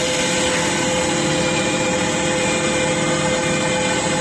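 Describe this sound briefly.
CK6160Q CNC wheel-repair lathe running, its spindle turning an alloy wheel while the turret tool machines it: a steady mechanical hum and hiss with a steady tone.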